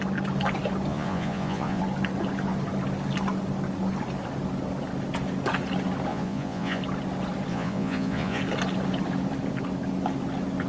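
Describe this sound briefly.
Lake water lapping faintly at the shore in small, irregular splashes and trickles.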